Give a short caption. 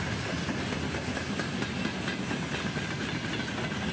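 Wagons of a long broad-gauge freight train rolling past, a steady loud rumble with the wheels clattering over the rails.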